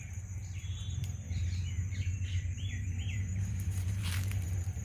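Small birds chirping in short rising-and-falling notes over a steady high insect drone and a constant low rumble, with a brief rustle about four seconds in.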